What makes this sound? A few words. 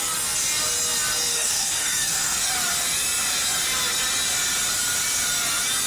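power saw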